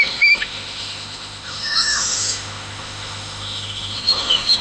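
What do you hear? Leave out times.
Birds chirping in short, quickly repeated notes.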